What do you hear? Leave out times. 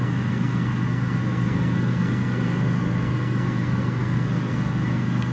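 Steady low mechanical hum with a few fainter, higher steady tones above it.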